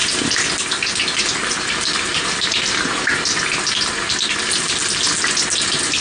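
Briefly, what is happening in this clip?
Batter-coated green chilli pakoras deep-frying in hot oil in a wok: a steady, dense sizzle full of fine crackles.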